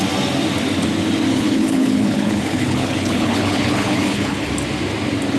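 Steady mechanical hum of a running motor or engine, with a few faint light clicks.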